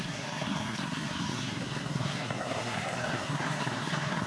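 A motor vehicle engine running steadily, a low, fast, even pulsing.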